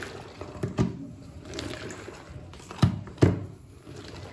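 Water sloshing as a wet mop is worked and spun in its mop bucket, with three sharp knocks of the mop against the bucket, one about a second in and two close together near three seconds.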